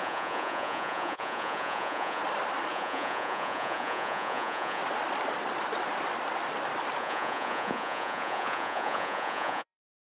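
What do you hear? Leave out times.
Shallow mountain stream rushing over stones close by.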